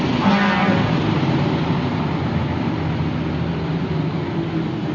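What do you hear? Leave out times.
Diesel engine of an intercity coach pulling out and driving past close by, growing louder as it nears.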